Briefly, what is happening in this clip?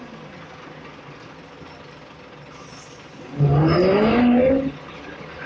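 A Scania Floline single-decker bus heard from inside the saloon, with low engine noise and scattered rattles while it stands.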